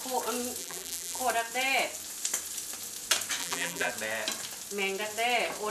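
Silkworm pupae sizzling in a frying pan as they are stir-fried, with a few sharp clicks of the spatula against the pan. A voice talks over the sizzle in several short stretches, and these are the loudest part.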